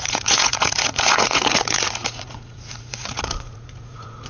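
Foil trading-card pack wrapper crinkling as it is torn open and pulled apart, loud and crackly for about two and a half seconds, then dying down to faint rustles.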